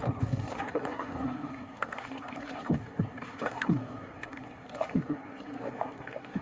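Water splashing and lapping against a small outrigger boat, with a few sharp knocks on the boat, the loudest about two and a half and three and a half seconds in.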